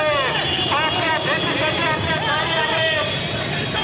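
A crowd of many people shouting at once, their voices overlapping, over a steady low rumble of motorcycle engines.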